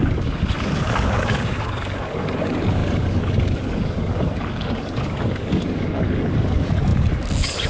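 Wind buffeting the microphone over the wash of open sea from a small boat, a steady gusty rumble. A brief hissing rustle comes near the end.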